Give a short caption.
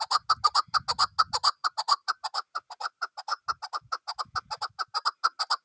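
Chukar partridge calling in a long, unbroken run of rapid, evenly repeated notes.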